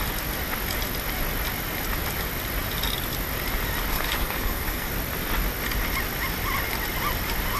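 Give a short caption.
Steady rushing of fast-flowing, churning river water, heard faintly.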